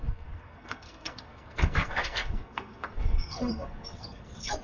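A dog whining at a front door: several short, wavering whimpers from about three and a half seconds in. There are loud thumps near the start and about one and a half seconds in.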